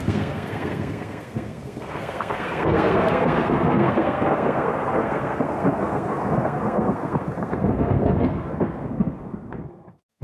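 Thunder with rain: a rolling rumble decays, a second roll swells up about two and a half seconds in, and the sound fades out near the end.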